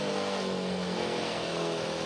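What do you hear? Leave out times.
Dodge pickup truck's engine held at high revs under heavy load while pulling a sled.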